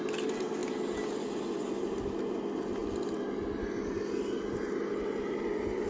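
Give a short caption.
Radio-controlled hydraulic excavator's pump running with a steady hum.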